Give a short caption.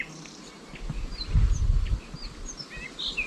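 Songbirds calling and singing.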